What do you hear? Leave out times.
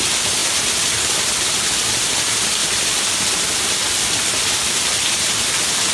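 Forest stream spilling over small waterfalls: a steady, bright rush of running water.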